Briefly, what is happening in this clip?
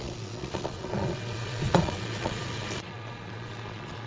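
Stir-frying in a stainless-steel pot: crumbled tofu and vegetables sizzling as a spatula knocks and scrapes against the pot.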